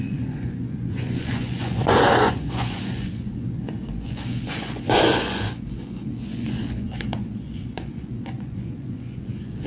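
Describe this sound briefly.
Embroidery thread pulled through fabric stretched in a hoop, with back-and-forth stitches filling in a petal: about five separate brief pulls, each starting sharply and trailing off, over a low steady background hum.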